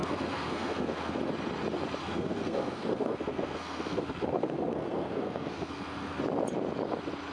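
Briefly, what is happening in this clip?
Heavy diesel engines of a Caterpillar 345C excavator and a John Deere crawler dozer running hard under load during a ditch recovery: a steady low drone with knocks and scrapes now and then.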